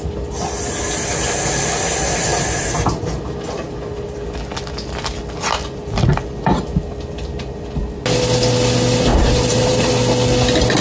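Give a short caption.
Kitchen work: dishes, pots and cutlery clinking and knocking again and again.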